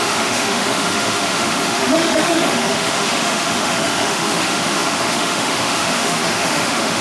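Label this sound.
background chatter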